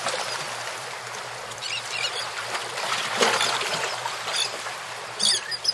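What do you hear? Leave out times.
Water birds calling in short chattering bursts over a steady wash of water noise.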